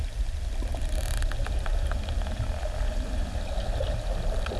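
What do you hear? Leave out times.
Underwater sound with a steady low rumble of the sea.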